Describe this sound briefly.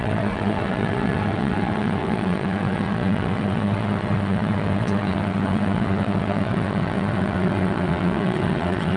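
Coach bus driving, heard from inside the passenger cabin: a steady drone of engine and road noise, with the engine note changing pitch now and then as the bus moves along.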